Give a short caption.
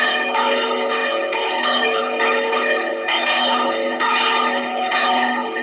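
Several swinging church bells from a four-bell ring tuned B-flat, E-flat, F and B ring together in a peal. Their strokes overlap in a dense, continuous clangour over the steady low hum of the larger bells.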